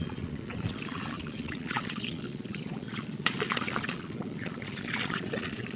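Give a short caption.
Shallow muddy water splashing and sloshing as hands grope through it and legs wade, in short irregular splashes over a steady low background noise.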